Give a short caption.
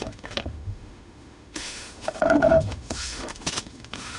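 Artisan Cutlery Wren folding knife's blade slicing through corrugated cardboard: several cutting strokes.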